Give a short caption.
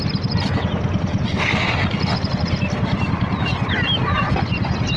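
8 hp single-cylinder diesel pump-set engine running steadily at an even, fast beat while it pumps irrigation water, with birds chirping over it.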